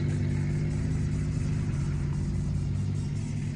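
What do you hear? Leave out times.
Car engine running at steady revs while driving.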